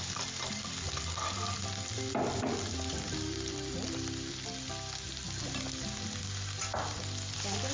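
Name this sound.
frying pan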